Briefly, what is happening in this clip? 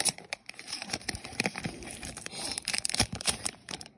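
Foil booster-pack wrapper crinkling and tearing open.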